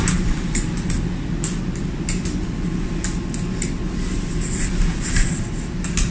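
A small dog's claws clicking faintly and irregularly on a hard tiled floor as it walks about.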